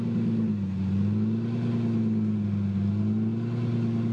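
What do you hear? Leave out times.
The 6.0-litre V12 of a Lamborghini Diablo VT, running through a Quicksilver exhaust, idling at the tailpipes.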